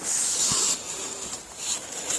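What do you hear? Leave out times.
Lake water splashing and trickling as a landing net is lifted out of the water.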